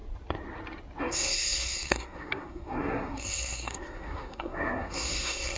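Spinning reel on a feeder rod being cranked in three spells of about one to two seconds each, its gears whirring.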